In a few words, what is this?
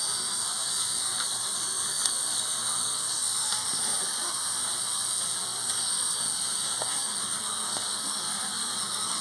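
ambience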